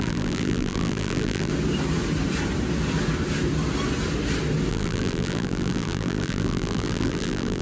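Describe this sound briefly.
A steady low mechanical rumble under many small irregular clicks: roasted black chickpeas rattling in a wooden wire-mesh sieve as it is shaken over a metal pan.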